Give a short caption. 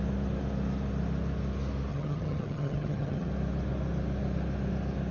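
A steady, unchanging engine-like drone with a low hum.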